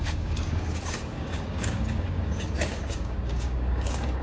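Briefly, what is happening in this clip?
Outdoor ambience: a steady low rumble with scattered faint clicks.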